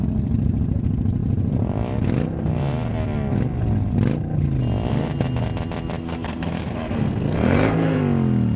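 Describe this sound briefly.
Several motorcycle engines running together, revved up and down again and again.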